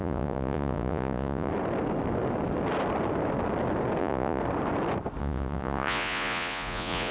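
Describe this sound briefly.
Wind noise on a helmet-mounted camera during a skydive. First comes the low rumble of the jump plane's engine and slipstream at the open door.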